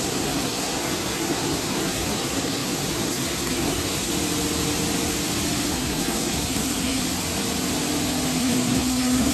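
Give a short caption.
NCS/Ryko Radius touchless car wash's spray arm blasting high-pressure water over a car during the top wash, a steady hiss of spray over a steady pump hum that shifts in pitch now and then.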